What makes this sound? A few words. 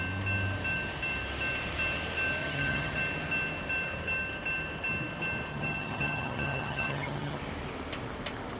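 crossing bell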